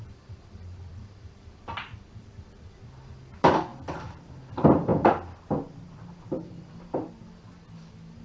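A soft click of a pool cue striking the ball about one and a half seconds in, then a cluster of sharp wooden knocks and clacks, followed by a few single knocks, evenly spaced like footsteps on a wooden floor.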